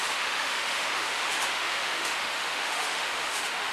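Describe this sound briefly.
Steady outdoor city ambience, an even hiss of distant traffic and air.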